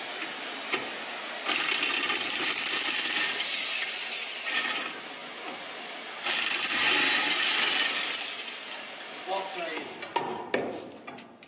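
Cordless impact wrench hammering on a bolt in several bursts of a few seconds each, undoing the bolts of a tank's track tension adjuster assembly.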